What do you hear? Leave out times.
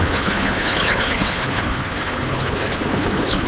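Small birds chirping with short sliding calls.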